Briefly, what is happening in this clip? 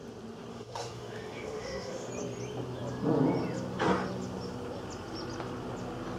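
Short high bird chirps and twitters come and go over a steady low humming buzz.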